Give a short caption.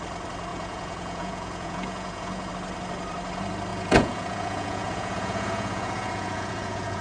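An old sedan's engine idling steadily.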